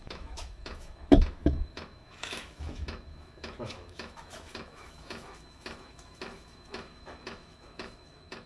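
Chinese diesel air heater in its startup cycle, its fuel dosing pump ticking evenly about three times a second under a faint steady high tone. One loud thump about one and a half seconds in.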